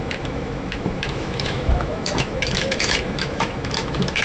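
Irregular light clicks and small knocks of a Transformers Masterpiece Megatron toy figure's parts as it is handled and folded during transformation.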